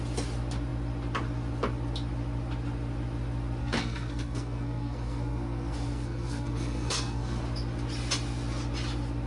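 Kitchenware being handled: a few sharp knocks and clatters of a lid, plate and frying pan, the loudest about three and a half seconds in. A steady low hum runs underneath.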